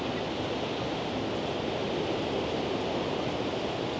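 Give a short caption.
Pacific Ocean surf breaking on a beach, a steady wash of waves.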